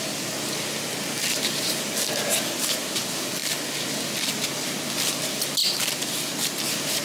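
Hands pressing and spreading oiled pizza dough out in a pan: soft, scattered squishing and rustling, with one sharper click about five and a half seconds in.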